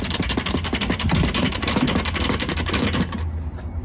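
Dirt and debris rattling out of a bagless vacuum's clear dust canister into a trash can: a rapid run of small clicks and taps that thins out a little past three seconds in.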